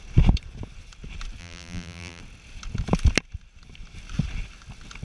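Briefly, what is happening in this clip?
Specialized Demo 7 downhill mountain bike descending a rough dirt trail at speed, heard from a handlebar-mounted camera: a constant rattle and clatter from the bike with many sharp knocks from impacts over a low rumble of tyres and wind.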